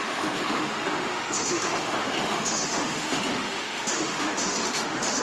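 Outdoor ambience: a steady hiss with short, high chirps from small birds, coming in quick clusters of two to four several times.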